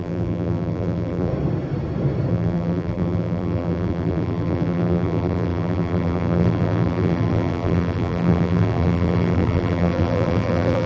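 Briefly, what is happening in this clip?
SBB Bombardier double-deck electric train running in along an underground station platform: a steady rumble of wheels and running gear, echoing in the enclosed station.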